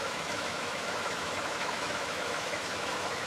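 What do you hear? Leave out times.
Steady, even rush of running water that holds the same level throughout.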